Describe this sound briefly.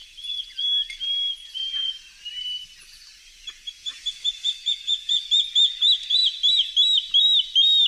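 Water thick-knee (water dikkop) calling.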